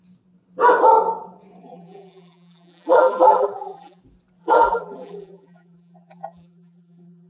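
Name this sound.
dog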